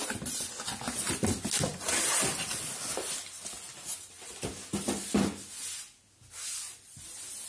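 Large cardboard shipping box being handled and moved off a table: cardboard rubbing and scraping with several irregular knocks, the loudest about five seconds in.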